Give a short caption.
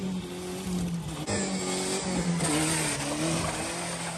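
Ford Ranger pickup's engine revving up and down over and over, its pitch repeatedly climbing and falling as the truck is driven hard through mud and leaves.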